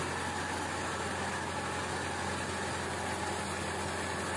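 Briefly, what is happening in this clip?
Band saw mill running and ripping a long teak board as it is fed through the blade: a loud, even sawing noise over a steady motor hum, unchanging throughout.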